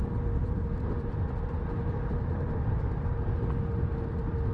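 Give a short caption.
Riding an electric bike: a steady low rumble of wind and rolling noise, with a faint motor whine that drifts slowly up and down in pitch as the speed changes. A few small clicks and rattles come through.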